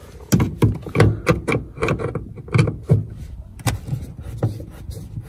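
Irregular clicks and knocks of a Phillips screwdriver being set into and worked on screws in a car's plastic interior door-handle trim, with hand and handling bumps against the plastic.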